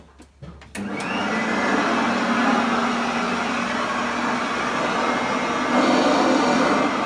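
A few clicks, then a vintage upright vacuum cleaner's motor starts at its high setting, winding up with a short rising whine and running steadily over thick carpet. About six seconds in it turns louder and brighter as the drive belt comes off.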